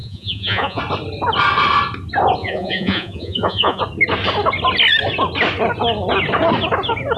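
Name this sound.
chicken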